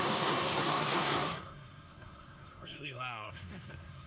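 Harbor Freight propane torch on full turbo trigger: a loud, steady rushing blast of propane flame, like a jet afterburner, that cuts off suddenly about one and a half seconds in when the trigger is released.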